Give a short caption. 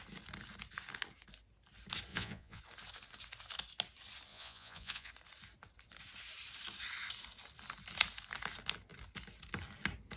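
Sheets of origami paper rustling and crinkling as fingers fold, press and tuck the points of a modular paper star, with irregular small crackles and taps.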